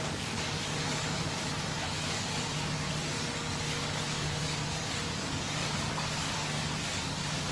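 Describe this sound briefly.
Steady machinery hum from a moored ship, with a constant low drone under a haze of wind and water noise.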